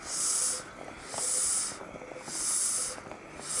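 Self-inflating resuscitation bag squeezed through a face mask at about one breath a second. Each squeeze gives a half-second hiss of air: positive-pressure ventilation of a newborn manikin at increased pressure.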